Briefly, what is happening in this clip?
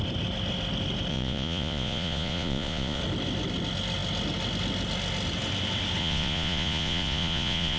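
Tractor engine running steadily under load while pulling a tile plow through the soil.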